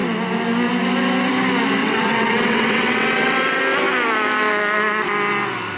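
Several side-by-side UTV engines, Can-Am Maverick X3s and Yamaha YXZs, one of them supercharged, running hard together in a drag race. About two-thirds of the way through their pitch drops, and the sound eases off near the end.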